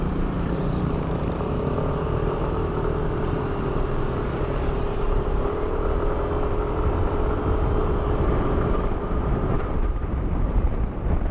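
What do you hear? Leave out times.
Yamaha NMAX scooter's single-cylinder engine running as it pulls away and rides along, heard from the rider's seat with a low road and wind rumble.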